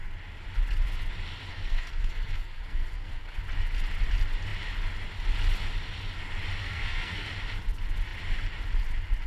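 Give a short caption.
Downhill mountain bike running fast over a rough dirt trail, heard from a handlebar-mounted action camera: steady wind buffeting on the microphone with tyre rumble and rattling from the bike.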